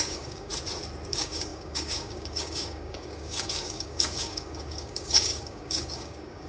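Kitchen knife slicing lettuce on a cutting board: irregular crisp cuts and taps, roughly one every half second to second, over a steady low hum.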